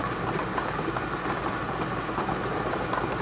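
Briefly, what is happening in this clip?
Air-mix bingo ball blower running.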